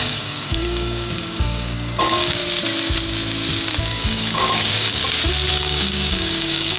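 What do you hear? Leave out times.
Food sizzling in a hot stainless steel wok as it is stir-fried, with a metal spatula repeatedly scraping and clicking against the pan.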